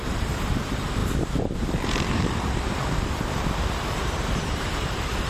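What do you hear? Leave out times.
Wind buffeting the phone's microphone in a steady low rumble, with city traffic noise beneath it.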